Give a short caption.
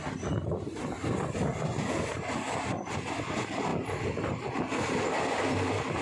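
Passenger train running along the track, a steady rumbling of wheels and carriages.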